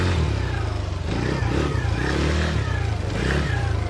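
Small quad bike (ATV) engine running and revving as it is ridden, its pitch rising and falling with the throttle.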